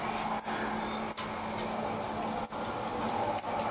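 Evening field ambience: short, high-pitched chirps of calling wildlife, five in a row spaced irregularly about a second apart, over a faint steady high hum.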